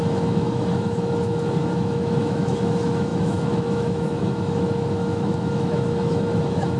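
Steady cabin noise inside an Airbus A321 in flight: a low rumble of engines and airflow with a constant whine running through it.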